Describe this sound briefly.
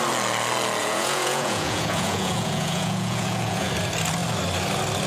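Rock bouncer buggy's engine revving hard on a steep rocky hill climb, its pitch rising and falling over and over as the throttle is worked.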